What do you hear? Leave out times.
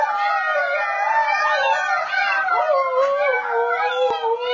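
A Siberian husky mother and her puppies howling together, several high voices overlapping and wavering up and down in pitch without a break.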